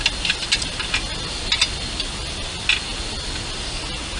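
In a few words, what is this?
knife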